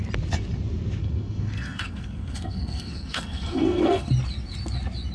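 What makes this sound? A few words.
water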